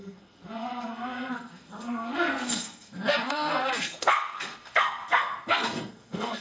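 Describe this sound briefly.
A dog vocalizing.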